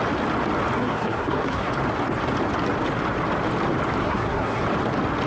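Steady rain falling, a faint even hiss with a light patter of drops.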